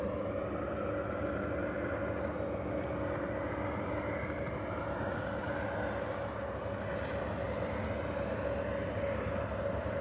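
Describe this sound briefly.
Union Pacific diesel-electric locomotives, a GE AC44CWCTE and an EMD SD70ACe, working hard up a grade and heard from afar as a steady engine drone.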